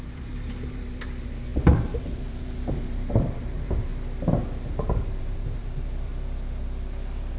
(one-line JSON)
{"title": "Ln., Lishui St., Da’an Dist., Taipei City - Temporary park", "date": "2015-07-21 09:23:00", "description": "Bird calls, traffic sound, Temporary park, The building has been removed, Buyer is temporary park, The future will cover building", "latitude": "25.03", "longitude": "121.53", "altitude": "15", "timezone": "Asia/Taipei"}